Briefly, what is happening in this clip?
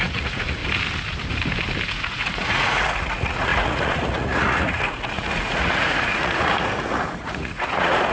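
Skis scraping and hissing over groomed, packed snow.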